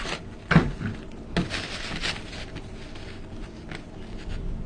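Dry wicker wreath twigs and jute rope rustling and crackling as they are handled and pressed together while a rope handle is glued in. There are a handful of short, light crackles.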